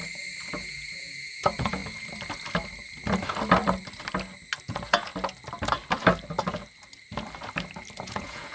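Raw chicken wings being squeezed and turned by hand in a stainless steel bowl with their marinade: irregular wet squelches and slaps with light clicks against the metal.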